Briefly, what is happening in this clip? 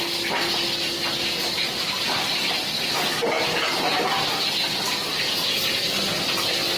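Water running steadily from a kitchen tap, with a few sharp clinks of dishes now and then.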